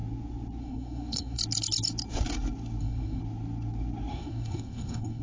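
Great tit scratching and rustling in the moss lining of a wooden nest box: a quick run of dry scratches about one and a half seconds in, with a few fainter ones later.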